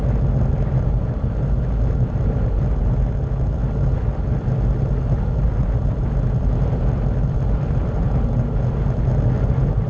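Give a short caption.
Steady, loud wind rumble buffeting the microphone of a camera riding on a bicycle descending a paved road at speed, mixed with the hiss of the tyres on asphalt.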